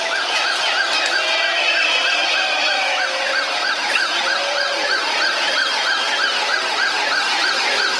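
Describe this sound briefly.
A siren sounding in a fast, even warble without a break, over the noise of a large street crowd.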